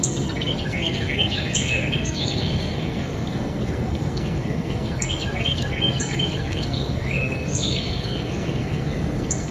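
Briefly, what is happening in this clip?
Songbirds singing and calling outdoors.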